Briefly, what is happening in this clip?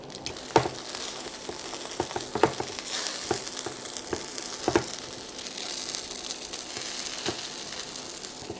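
Chicken pieces sizzling as they fry in oil in a nonstick frying pan.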